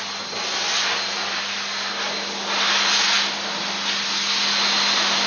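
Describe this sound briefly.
Pet grooming blower dryer blowing air through its hose onto a dog's coat: a steady motor hum and faint high whine under a loud rush of air that swells and dips as the nozzle is moved over the fur.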